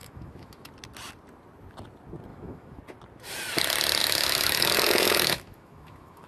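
Power drill running for about two seconds, starting halfway through, as it drives a screw to fasten a wire-mesh screen to the roof; light clicks and knocks of handling before it.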